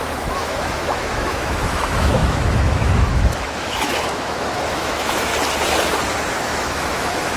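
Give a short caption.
Small Black Sea waves breaking and washing up the sand, in repeated swells over a steady hiss.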